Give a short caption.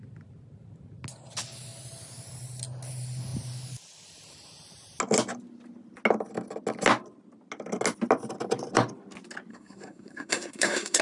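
Woodworking hand-tool sounds: a chisel paring and tapping in a wooden tray, and metal router collets clicking into their holes, with sharp clicks and knocks throughout.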